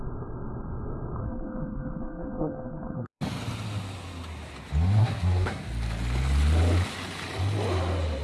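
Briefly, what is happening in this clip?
Dull traffic noise.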